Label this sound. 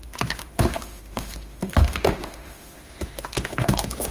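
slime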